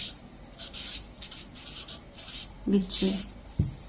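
Felt-tip marker pen writing on paper: a series of short scratchy strokes as a word is written out by hand.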